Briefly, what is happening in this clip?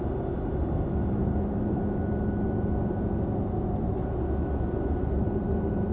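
Hino Profia heavy truck's diesel engine and road noise inside the cab while driving, a steady hum throughout.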